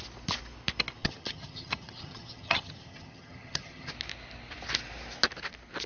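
Irregular sharp clicks and light knocks as a metal hex key turns the clamp bolt of a plastic roof-rack crossbar foot, tightening it down.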